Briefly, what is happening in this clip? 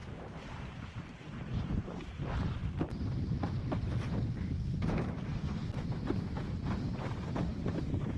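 Strong wind buffeting the microphone over the rushing splash of water along a windsurf board sailing fast through chop.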